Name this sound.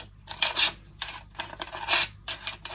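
paper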